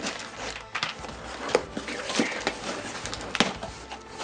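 Cardboard shipping box being opened by hand: flaps pulled apart and brown packing paper rustling, with a handful of sharp cardboard cracks and scrapes at irregular intervals.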